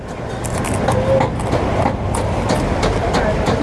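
Crunching and chewing of a crispy grilled duck bill, with irregular crackly clicks, over the steady chatter of a busy market crowd.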